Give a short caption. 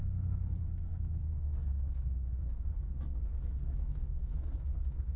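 Pickup truck driving on a back road: steady low engine and road rumble.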